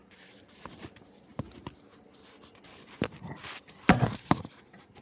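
Handling noise: a string of separate knocks and clicks, the loudest about three and a half seconds in.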